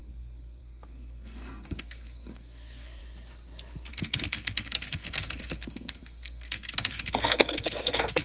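Typing on a computer keyboard: two bursts of rapid key clicks, the first about three and a half seconds in and a louder one near the end, over a steady low hum.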